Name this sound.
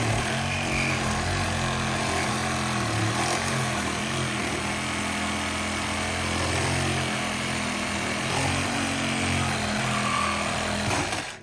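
power tool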